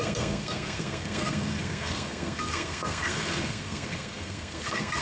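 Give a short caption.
Mutton pieces frying in oil with onions and spices in a metal pot, sizzling steadily, while a spoon stirs and scrapes against the pot with irregular clicks.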